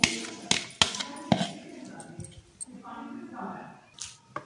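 Kitchen utensils knocking against a steel cooking pot, four sharp clicks in the first second and a half, then faint indistinct voices in the background.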